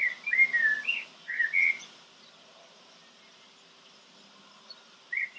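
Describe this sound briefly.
A songbird singing two phrases of short, clear whistled notes that slide up and down.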